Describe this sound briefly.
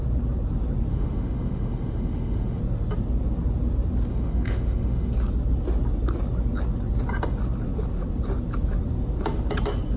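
A person chewing and crunching a mouthful of shredded cucumber salad with noodles, with scattered short clicks of a metal fork and spoon against the plate, over a steady low hum.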